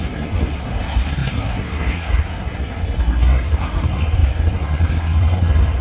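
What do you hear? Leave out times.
Forest birds calling and chirping.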